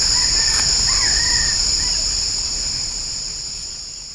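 Steady high-pitched chorus of insects, fading out over the last couple of seconds.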